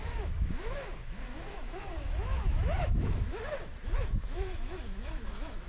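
Wet caving rope running through the bars of a rappel rack during a descent: a steady rasp with short squeaks that rise and fall in pitch, a few each second. The rack bars are heating up enough to steam.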